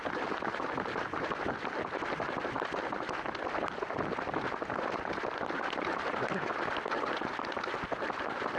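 Dense, irregular crackling and tapping right at the microphone of a camera carried by a runner on the move, many small ticks a second with no steady rhythm.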